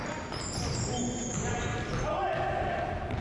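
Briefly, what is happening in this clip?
Basketball game sounds in a large gym: a ball bouncing on the hardwood court, with players' voices calling out and echoing around the hall.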